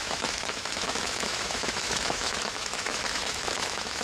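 Steady rain pattering, a dense run of small drop ticks over an even hiss.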